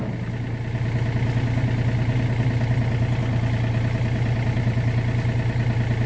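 Mini excavator's diesel engine running steadily with a low, even drone while its bucket holds a suspended load.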